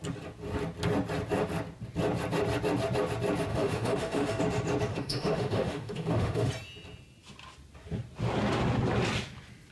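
Flush cut hand saw cutting off an alignment peg flush with the table edge, in a long run of rapid, even back-and-forth strokes. After a short pause a second, briefer run of strokes follows near the end.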